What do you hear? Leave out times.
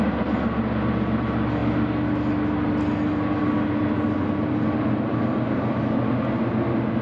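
Four BNSF diesel-electric locomotives hauling a double-stack container train, their engines giving a loud, steady drone.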